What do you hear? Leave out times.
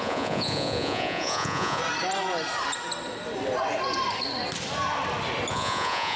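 Live sound of an indoor volleyball match: players shouting and cheering in a reverberant gym, with sharp hits of the ball and brief squeaks of shoes on the hardwood court.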